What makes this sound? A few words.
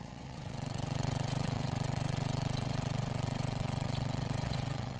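tiller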